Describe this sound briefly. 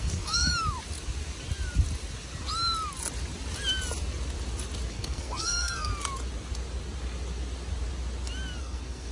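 Bengal kittens mewing again and again: about nine short, high-pitched mews that each rise and fall in pitch.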